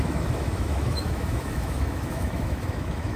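Steady low rumble of wind and road noise from riding along a street on a two-wheeler.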